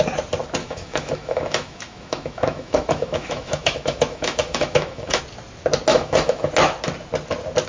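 Phillips screwdriver turning a small panhead screw into a plastic brush-cutter blade guard: a run of irregular small clicks and ticks, one sharper click near the end.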